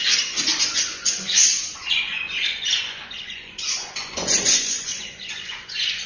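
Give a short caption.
Budgerigars chattering: a continuous stream of short, high chirps and scratchy squawks, the excited warbling chatter of a male budgie courting a female.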